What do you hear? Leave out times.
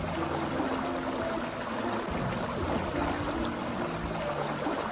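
Water gushing steadily from a fountain, an even rushing splash.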